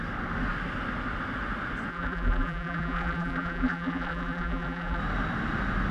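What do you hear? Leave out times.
Steady rush of wind over a helmet-mounted GoPro as a tandem paraglider flies, the airflow buffeting the microphone without a break.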